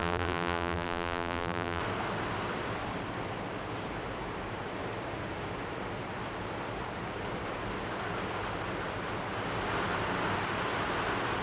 大仁街, Tamsui District - Upcoming typhoon
Upcoming typhoon, Gradually become strong wind and rain
Zoom H2n MS+XY
7 August, 21:41